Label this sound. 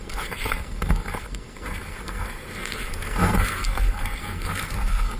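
skis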